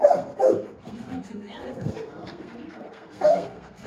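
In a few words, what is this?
dog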